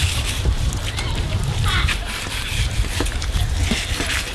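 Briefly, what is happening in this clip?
A thin whiting knife sliding along between a gummy shark fillet's skin and flesh as the skin is pulled off, with small scrapes and clicks over a steady low rumble.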